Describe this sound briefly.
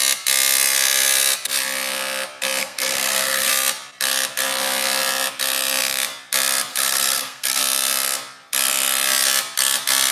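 PEQD-120 electric dot peen marking machine engraving a sample: its needle hammers the plate at a fast, even rate, giving a loud, steady, buzzing note.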